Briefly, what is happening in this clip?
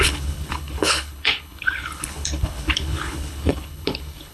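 Close-miked eating of rice porridge: a spoon clicking and scraping against a ceramic bowl, with soft wet chewing and swallowing.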